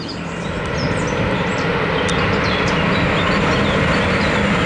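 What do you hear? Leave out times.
Diesel multiple unit train passing through the station.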